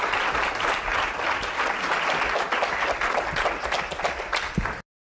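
Audience applauding, a dense patter of many hands clapping, that cuts off suddenly near the end.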